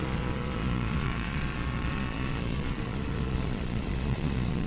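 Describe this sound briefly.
Yamaha motorcycle engine running at road speed under the rider, with wind rush on the helmet-mounted microphone; the engine note rises and falls gently as the throttle is opened and eased.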